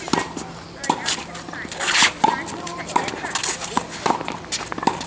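Tennis rally on a hard court: racket strings striking the ball about six times, roughly a second apart, each hit a sharp pop with a short ring. A shoe scuffs on the court surface about halfway through.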